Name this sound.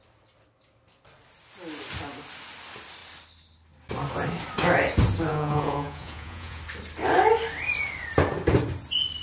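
finch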